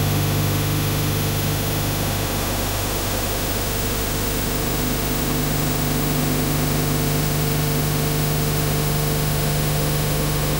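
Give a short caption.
Steady electrical hum under a constant hiss, with nothing else heard: the empty sound track of a silent old home-movie transfer.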